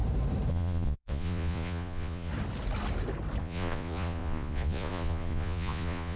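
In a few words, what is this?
kayak paddling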